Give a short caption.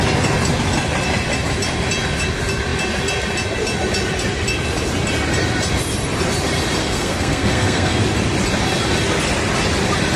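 A CN freight train's cars passing close by, a steady rumble of steel wheels on the rails.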